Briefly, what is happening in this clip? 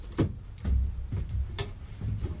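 Hands working on a camper's ceiling air-conditioner opening: many sharp plastic and metal clicks and knocks of parts being handled and pushed into place.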